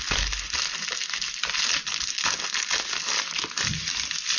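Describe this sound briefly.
Plastic packaging crinkling and tearing as a plastic bubble mailer is pulled open and handled, with several sharp crackles along the way.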